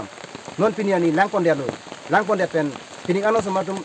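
A man speaking in short phrases, in the Karbi language, over a steady hiss of falling rain.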